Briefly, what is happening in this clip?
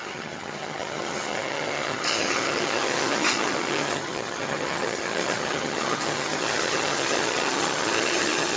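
Metro-North electric multiple-unit commuter train pulling in alongside the platform, its wheels rolling on the rails and getting steadily louder as the cars come past.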